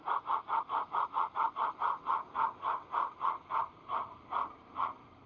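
O gauge model A1X Terrier tank locomotive chuffing. The beats slow from about five a second to about two as it draws to a stop, and they cease shortly before the end.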